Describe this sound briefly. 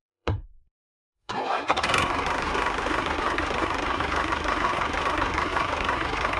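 Two short clicks.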